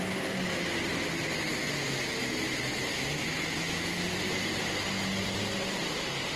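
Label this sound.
reversing vehicle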